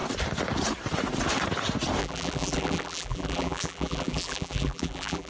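Footsteps crunching through snow, about two steps a second.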